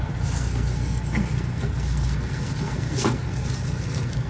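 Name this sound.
vehicle engine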